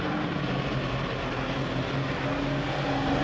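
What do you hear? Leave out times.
Super farm class pulling tractor's turbocharged diesel engine running flat out under load as it drags a weight-transfer sled, a loud, steady roar with a wavering engine pitch. It builds slightly.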